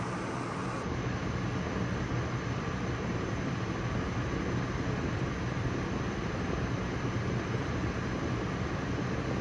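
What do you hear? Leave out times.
Cabin noise of a Cirrus SF50 Vision Jet in flight, heard from the cockpit: a steady rush of air over the airframe with a low, even hum from its single turbofan engine.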